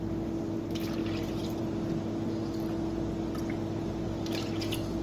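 Milk pouring from a plastic jug into a measuring cup, a steady pour as the cup fills, over a steady low hum.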